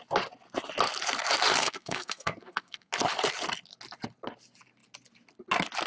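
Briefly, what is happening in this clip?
Wrapped packs of hockey cards crinkling and a cardboard hobby box rustling as the packs are lifted out by hand, in irregular bursts with short pauses between them.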